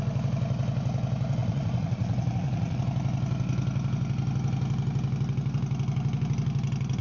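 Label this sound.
motorcycle engine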